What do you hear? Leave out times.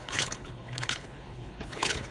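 Outsole stitching machine running with a rapid, rhythmic clatter of stitches over a steady motor hum as it lockstitches a leather sole to a boot's welt, its blade cutting a closed channel at the same time.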